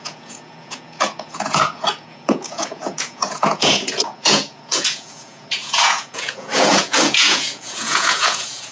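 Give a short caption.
Metal clips being pried off a wooden shipping crate with a flat-blade screwdriver.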